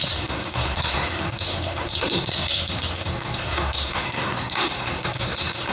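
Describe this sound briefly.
Hot oil sizzling and crackling with frequent pops around a stuffed egg-and-potato mughlai paratha shallow-frying in a frying pan, while oil is spooned over its top.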